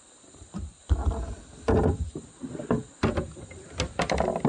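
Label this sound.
fish landing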